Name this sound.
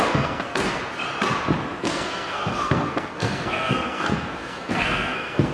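kick shield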